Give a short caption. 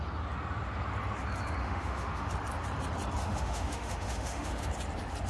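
Wind buffeting the microphone.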